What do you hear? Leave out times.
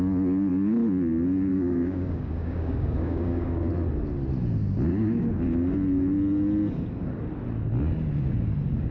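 2021 KTM 250 SX-F's single-cylinder four-stroke engine revving hard and climbing in pitch through the gears.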